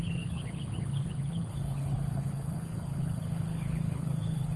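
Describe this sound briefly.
Plaintive cuckoo calling far off, series of short high whistled notes in several bouts, among other distant birdsong, over a steady low hum.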